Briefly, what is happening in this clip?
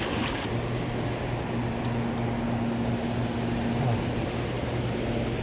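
A steady low mechanical hum.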